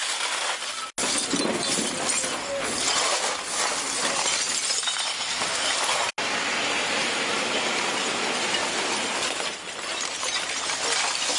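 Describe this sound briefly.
Masses of spilled glass beer bottles clinking, crunching and breaking as shovels, brooms and a front loader's bucket scrape them off the pavement. The sound breaks off abruptly a few times at scene cuts.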